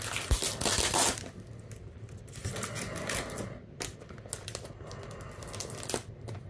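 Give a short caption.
Packing tape being picked at and peeled off a comic book's wrapping, in irregular bursts of tearing and crinkling with short pauses between.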